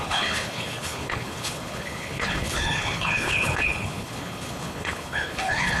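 Four sharp clacks of a hammer striking stones, about a second apart. Chickens cluck faintly in the background.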